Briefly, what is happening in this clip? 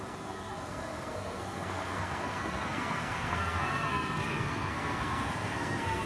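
Electric SNCF tram-train pulling into the platform and slowing to a stop.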